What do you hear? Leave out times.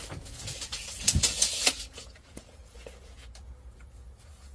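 Clatter, clicks and knocks of a steel pipe and hand tools being handled.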